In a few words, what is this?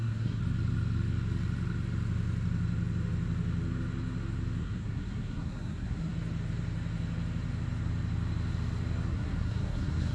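wind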